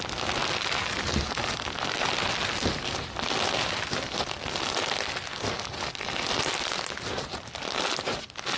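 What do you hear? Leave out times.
Hands squeezing, pressing and pulling apart a thick grainy slime full of foam beads: a crackling, crinkling sound that swells with each squeeze and eases between them.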